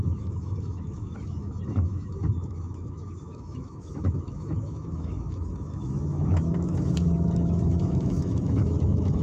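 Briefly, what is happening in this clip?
Inside a car driving on a wet road at night: steady road and tyre noise with the engine underneath.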